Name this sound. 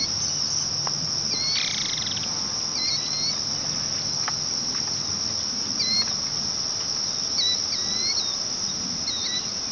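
insects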